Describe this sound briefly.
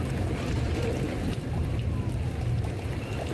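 Steady rain falling on a tile roof.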